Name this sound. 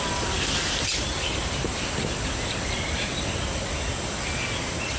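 water spray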